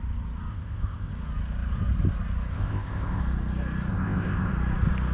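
Steady low rumble of wind buffeting the microphone, with an even hiss above it and two soft bumps, about two and five seconds in.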